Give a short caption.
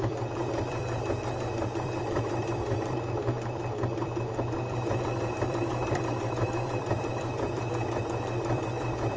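Electric domestic sewing machine sewing a straight stretch stitch through stretchy knit fabric.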